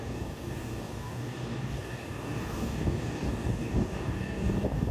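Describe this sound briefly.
Meitetsu electric commuter train pulling out of the station, its traction motors whining and slowly rising in pitch as it gathers speed over a heavy rumble of wheels on rail.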